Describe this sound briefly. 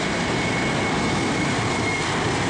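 Boeing 737 CFM56 turbofan engines spooling up to takeoff thrust.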